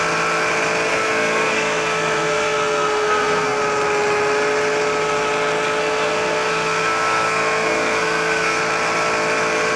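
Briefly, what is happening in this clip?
RC helicopter in flight heard from a camera mounted on it.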